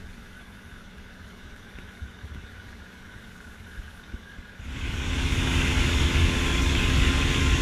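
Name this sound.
motorboat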